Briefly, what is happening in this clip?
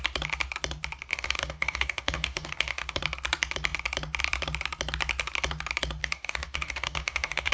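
Continuous typing on a mechanical keyboard fitted with Gateron CJ linear switches: a dense, fast stream of keystrokes, a little on the clackier side.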